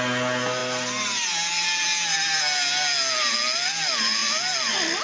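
Kobalt air cut-off tool spinning its wheel, then grinding through a steel spring shackle bracket: the whine drops and wavers under load under a loud, hissing grind. Near the end the pitch climbs briefly as the load comes off, and the tool winds down.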